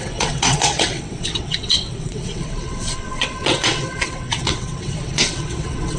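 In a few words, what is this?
dough handling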